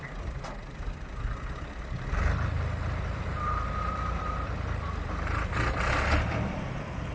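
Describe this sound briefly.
Farm tractor's diesel engine running steadily at close range, with a high whine that comes and goes and a few sharp clanks.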